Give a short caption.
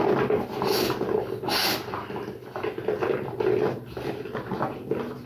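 Peeled garlic cloves tipped from a plastic bowl, making an irregular patter of small knocks and rattles.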